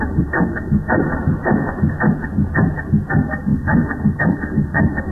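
Replica Ernst Plank tripod toy steam engine running. It keeps up an even mechanical rhythm of clicks, about two sharper ones a second with fainter beats between.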